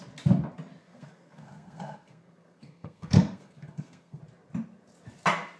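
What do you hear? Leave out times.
Vitamix blender blending a thick avocado, tomato and hemp-seed dressing: a few scattered knocks.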